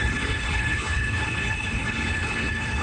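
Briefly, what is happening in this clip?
New York City subway train running on the rails: a steady rumble with a steady high whine over it.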